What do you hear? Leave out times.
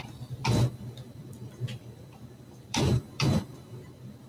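Computer mouse clicking.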